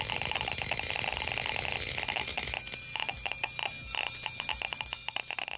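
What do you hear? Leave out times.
Crackling electrical static, like a loudspeaker crackling.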